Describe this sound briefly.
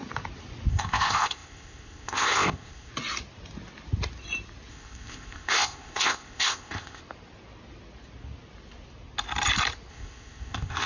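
Steel bricklaying trowel scraping wet mortar on concrete blocks in a dozen or so short, separate strokes, with a few dull knocks as blocks are handled and set down.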